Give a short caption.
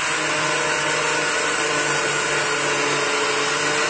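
Angle grinder with an 80-grit flap disc grinding down a welded seam on a car's steel wheel arch, running steadily.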